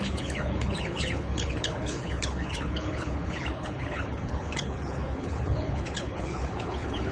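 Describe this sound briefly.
Caged lovebirds chirping.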